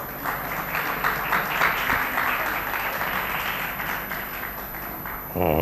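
Audience applauding, a dense patter of clapping that fades over about five seconds. Near the end comes a short, loud, wavering pitched sound.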